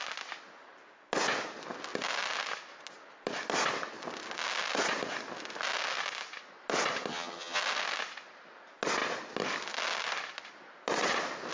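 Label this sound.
fireworks cake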